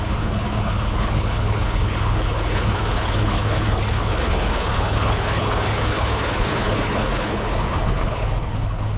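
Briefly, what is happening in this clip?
Semi-truck diesel engine idling steadily.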